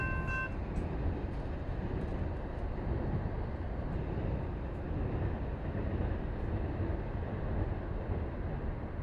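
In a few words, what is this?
crossing bell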